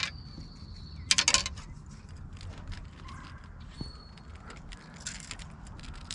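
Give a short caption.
A few sharp clicks and knocks with light metallic rattling from fishing tackle being handled in a boat while a rod is cast and reeled, over a low steady background rumble.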